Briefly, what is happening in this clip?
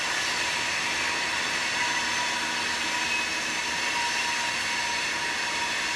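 Coal train wheel flanges squealing as the cars roll through a curve.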